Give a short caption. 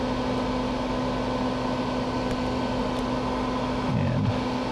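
Steady machine hum, like a running fan, with an even low tone, broken by a few small clicks and taps.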